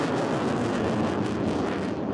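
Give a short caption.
MiG-29's twin Klimov RD-33 turbofans in afterburner: loud, crackling jet noise.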